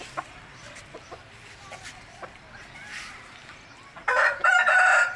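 A rooster crows once near the end, a loud call of about a second and a half. Before it there are only a few faint clicks.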